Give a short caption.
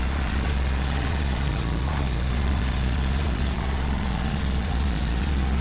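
Kioti CK3510 compact tractor's diesel engine running steadily as it works the front loader and drives.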